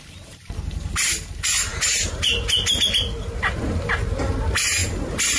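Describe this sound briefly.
Grey-cheeked bulbul (cucak jenggot) singing in repeated bursts of rapid, sharp notes, several bursts ending in a short warbled phrase, with pauses between them.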